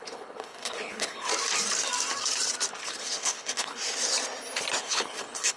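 Paper rustling and crackling as a cut-out paper figure is handled and slid across a sheet of drawing paper. It comes as a run of short scrapes and crackles, starting about one and a half seconds in.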